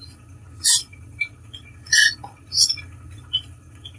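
A metal spatula clinking and scraping against a steel kadhai and a plate while cooked potato-onion filling is scooped out, a few short clinks about a second apart.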